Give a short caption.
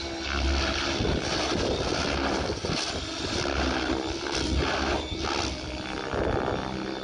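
Specter 700 radio-controlled helicopter flying aerobatics, its rotor blades whooshing in repeated swells as it flips and pitches.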